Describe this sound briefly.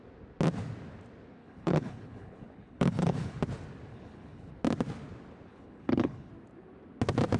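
Aerial firework shells bursting in a steady sequence.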